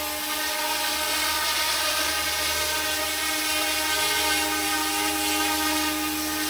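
Small electric RC scale AH-64 Apache helicopter running: a steady high motor whine with several tones over the whoosh of its spinning rotors.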